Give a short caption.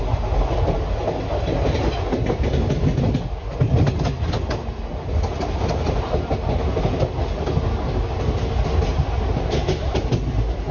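Wheels of an ICF passenger coach running along the track: a steady loud rumble with the rhythmic clickety-clack of the wheels over rail joints.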